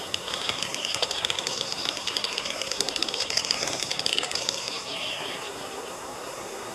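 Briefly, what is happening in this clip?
Great snipe lek display.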